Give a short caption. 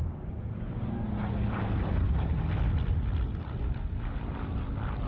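Piston-engined propeller aircraft in flight overhead.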